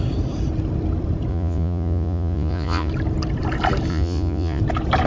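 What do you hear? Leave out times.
Steady low rumble, likely wind and water at the shoreline.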